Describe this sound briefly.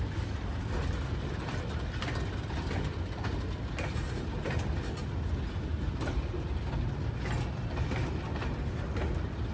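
Freight train's coal wagons rolling past close by: a steady low rumble of wheels on rail, with frequent irregular clicks and clatter.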